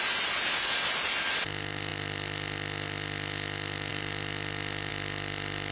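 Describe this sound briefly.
Loud, even static hiss from a TV receiver's FM sound channel as the long-distance TV signal fades out.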